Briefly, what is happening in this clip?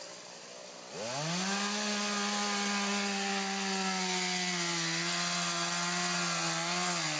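Gas chainsaw idling.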